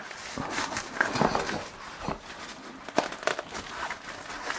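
Hands pressing the hook-and-loop (Velcro) edge of a softbox's fabric outer diffuser shut, with the diffuser cloth rustling, heard as a string of soft, irregular crackles and taps.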